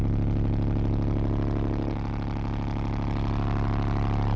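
Six Soundstream XXX 15-inch subwoofers, driven by a Soundstream TXP1.18000D amplifier at 0.47 ohm, playing a 35 Hz test tone at full volume as a loud, steady drone. It is a metered SPL run that peaks at 154.6 dB.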